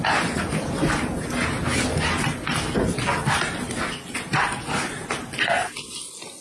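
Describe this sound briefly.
Chopsticks clicking and scraping against a ceramic plate as wide noodles are tossed and mixed with sauce.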